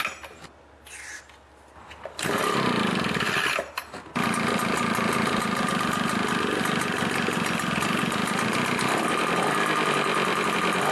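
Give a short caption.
Echo PB300E backpack leaf blower's two-stroke engine starting after a carburetor rebuild: a few short bursts.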